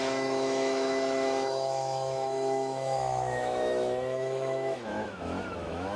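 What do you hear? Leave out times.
Leaf blower running steadily at high speed, blowing dirt and litter off bare ground.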